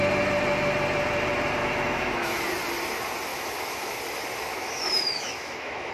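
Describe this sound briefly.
SDLG wheel loader's diesel engine running steadily.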